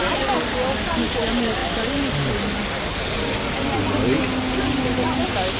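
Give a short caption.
Water from a large marble fountain's jets splashing steadily into its basin, under the indistinct chatter of a crowd.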